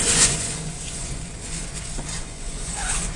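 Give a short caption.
Paper towel wiping the rim of a ceramic serving platter.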